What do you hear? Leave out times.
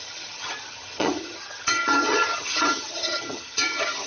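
A metal spatula stirs and scrapes chicken in sizzling masala in a metal pot.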